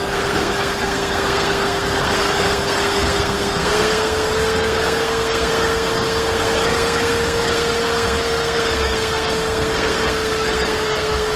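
Electric motor and propeller of an AXN Clouds Fly foam plane heard from its onboard camera: a steady whine that steps up in pitch about three and a half seconds in as the throttle is raised, then eases down a little near the end. An even hiss of rushing air runs underneath.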